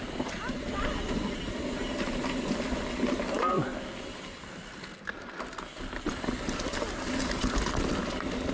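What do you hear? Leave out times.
Mountain bike rolling along a dirt trail: tyre and wind noise with a steady hum that swells and fades, and a few sharp knocks and rattles from the bike.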